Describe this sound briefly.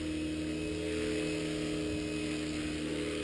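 Align T-Rex 550E electric RC helicopter running with a steady whine from its motor, gears and main rotor as it hovers down onto its pad.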